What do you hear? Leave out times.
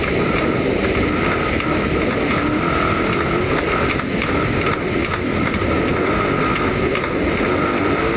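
Desert-racing trophy truck running at speed: a steady engine drone with a constant high whine, mixed with heavy wind rush on the hood-mounted camera's microphone.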